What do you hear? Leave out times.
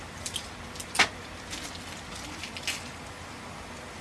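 Sharp clicks and knocks of tableware being handled.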